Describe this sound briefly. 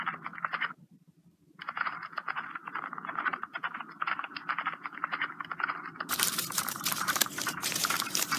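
Horse hooves galloping.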